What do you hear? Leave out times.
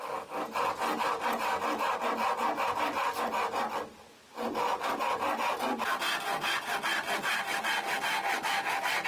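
Wood being sawn by hand in quick, even back-and-forth strokes, in four runs broken by short pauses.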